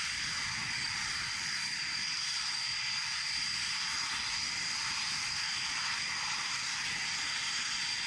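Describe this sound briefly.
Eurofighter Typhoon jets' EJ200 turbofan engines running at taxi power: a steady high-pitched whine over an even rush of jet noise, holding level without spool-up.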